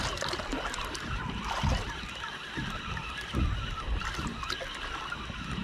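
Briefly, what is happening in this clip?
Water lapping against the hull of a small boat, with uneven low thumps and a few light clicks.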